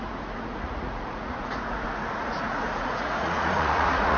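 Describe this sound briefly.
City road traffic: about five cars pass one after another on a multi-lane street, each tyre-and-engine rush swelling and fading over a steady background hum of traffic.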